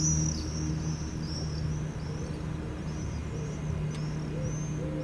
Halesworth market town; sounds of summer through the attic skylight - Swifts race and scream across the roof tops - real fun
It is a hot blue sunny Sunday 27 degC. People relax in the heat, taking it easy in their gardens. Traffic is light. I am in the attic in a creaky chair. The skylight is wide open, grateful for the small breeze, as gangs of young swifts rocket past, super fast, very close, screaming across the tiles, through gaps between houses and then high into the air, wind rushing though their wing feathers. Am envious, it looks and sounds fantastic fun. Later a goldfinch sings a little from the old TV aerial and distant pigeons coo.